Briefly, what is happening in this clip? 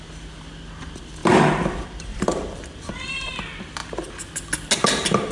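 Baby monkey giving two short, high, meow-like calls that rise and fall in pitch, among knocks and taps from its scrambling on a plastic chair and the milk bottle being handled.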